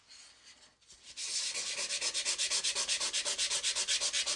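Hand-sanding the outside of a fiberglass rocket coupler tube, scuffing its surface so the epoxied switch band will bond. After a second or so of quiet handling, fast, even back-and-forth scraping strokes start, about ten a second.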